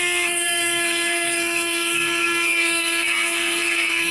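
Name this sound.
rotary tool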